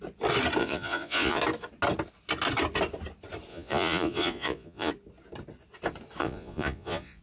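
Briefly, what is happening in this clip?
Hard plastic clicking, knocking and rattling as the hull panels of a toy Millennium Falcon are handled and lifted open.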